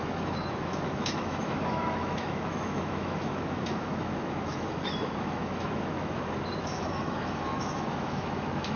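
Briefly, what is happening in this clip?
Komatsu PC228LC-8 excavator's diesel engine running steadily as it digs.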